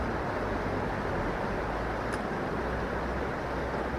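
Steady rush of a small river flowing fast over rocks, with a low rumble underneath and a couple of faint ticks.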